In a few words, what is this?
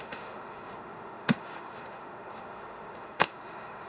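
sword chop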